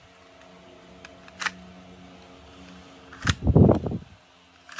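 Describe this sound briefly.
Hard plastic toy parts being handled, with scattered small clicks and taps.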